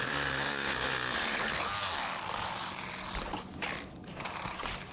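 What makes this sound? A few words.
power saw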